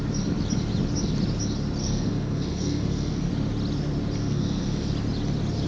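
Steady low machinery drone with a constant hum, with small birds chirping over it again and again.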